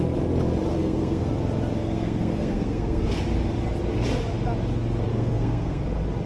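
A motor vehicle engine running close by in street traffic, a steady low rumble, with two short hisses about three and four seconds in.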